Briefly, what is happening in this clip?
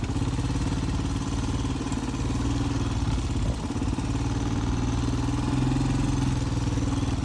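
Quad bike (ATV) engine running steadily at low revs.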